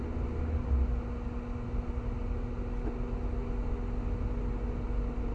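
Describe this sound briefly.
A car driving, heard from inside the cabin: engine and road noise with a steady hum throughout.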